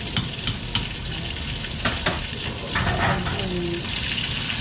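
Battered mahi-mahi pieces deep-frying in a wok of hot oil: a steady sizzle, with sharp ticks through the first second and a couple more about two seconds in.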